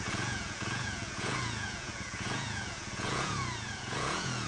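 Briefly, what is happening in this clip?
Honda Dream 50's small single-cylinder four-stroke engine running: after a short idle it is revved in about six quick throttle blips, each rising and falling back.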